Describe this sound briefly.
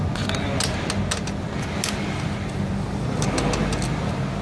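Scattered sharp clicks and taps of hard plastic and metal as a laser printer fuser assembly is handled and worked on with a screwdriver, over a steady low hum.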